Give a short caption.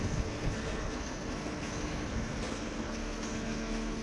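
Hydraulic cardboard baler line with its infeed conveyor running.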